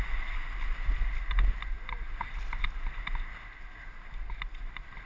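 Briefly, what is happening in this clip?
Mountain bike descending a rough, stony forest trail: wind buffeting the action camera's microphone.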